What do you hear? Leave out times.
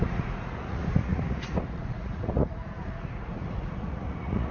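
Steady roar of an IndiGo jet airliner's engines climbing out after take-off, mixed with road traffic rumble.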